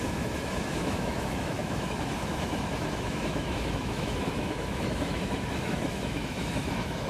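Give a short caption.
Freight train wagons rolling past on the rails, with a steady, loud running noise and wheels clacking over the rail joints, plus a faint high steady tone from the wheels.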